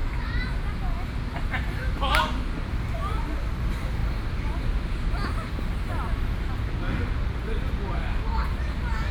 The park at night, Children's play area, Traffic Sound, Environmental sounds
Please turn up the volume a little
Binaural recordings, Sony PCM D100 + Soundman OKM II